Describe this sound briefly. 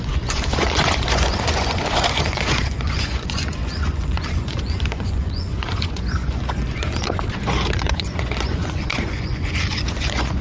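Crinkling and crunching as stray dogs and puppies are hand-fed biscuits.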